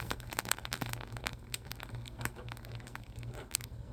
Sound effects > Objects / House appliances
We were wrapping presents for my daughter's birthday and I decided to stop and ball up the scrap cellophane wrap. This sound was recorded using a Samsung Galaxy S23+ with the mobile app "WaveEditor" and finessed it with Adobe Audition.